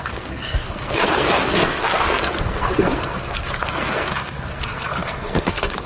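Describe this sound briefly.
Small trout stream water running and splashing while a hooked brown trout is fought.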